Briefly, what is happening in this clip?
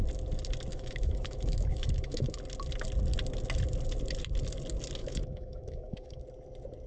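Underwater sound picked up by a diving camera: a steady muffled rumble of sea water with scattered faint clicks.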